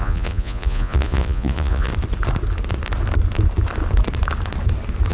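Rain pattering in irregular light ticks over a steady low rumble.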